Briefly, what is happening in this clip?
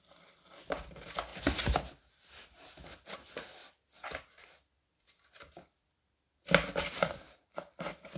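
A cat moving about inside a cardboard box, its body and claws scraping and rustling against the cardboard walls.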